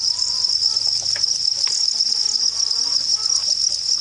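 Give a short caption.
A dense chorus of farmed crickets chirping in their rearing pens: a steady, high-pitched trill, with a few faint knocks now and then.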